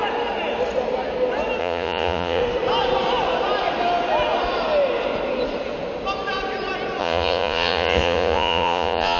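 Several voices shouting and calling across a large hall, overlapping and unintelligible, as spectators and corner coaches urge on the fighters. A couple of dull thuds from the bout come through, about two seconds in and again near the end.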